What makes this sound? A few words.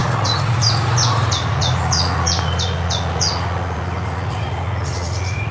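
songbird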